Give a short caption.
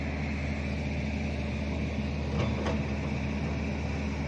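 Diesel engines of hydraulic excavators running steadily under load while they push and lift an overturned dump truck.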